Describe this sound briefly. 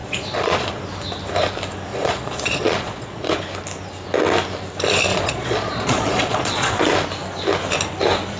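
Hard banslochan (tabasheer) pieces being bitten and chewed.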